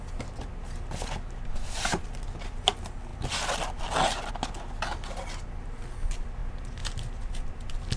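A cardboard trading-card box being opened and its wrapped card packs handled: scattered scrapes, rustles and crinkles, with a few sharper clicks.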